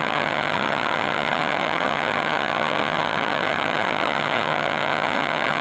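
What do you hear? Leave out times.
Water rushing steadily at a canal lock, a constant loud hiss of falling water.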